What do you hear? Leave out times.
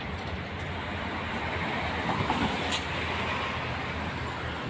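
Street traffic going by, with a steady wash of road noise.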